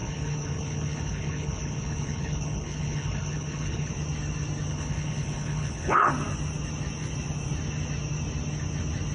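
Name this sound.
dog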